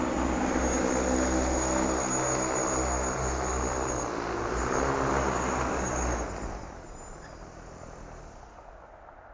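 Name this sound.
drone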